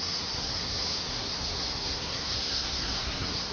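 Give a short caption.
Wind buffeting the microphone as a steady uneven rumble, over the hiss of small waves breaking on a sand beach.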